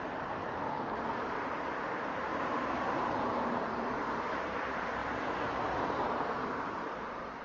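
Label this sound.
vehicle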